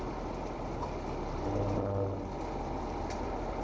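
Steady noise of vehicle engines running at a roadside traffic stop, with a faint brief pitched sound about two seconds in.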